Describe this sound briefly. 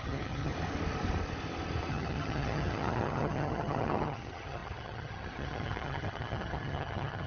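Motorbike on the move: the engine runs under a continuous rush of wind and road noise.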